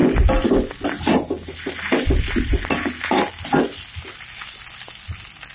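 Metal slotted spatula scraping and knocking against a wok while stir-frying fried rice: irregular scrapes and clicks for about four seconds, then only faint stirring.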